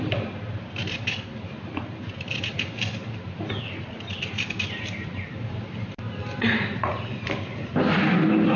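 A knife slicing raw green mango by hand, with light taps and clicks as the slices drop into a stainless-steel bowl. Near the end there is a louder clatter and rustle as slices are handled in the metal bowl.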